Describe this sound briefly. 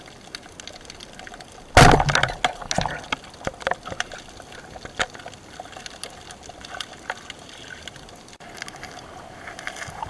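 Water heard through an underwater camera housing.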